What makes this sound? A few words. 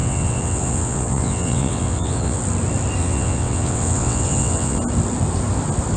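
insect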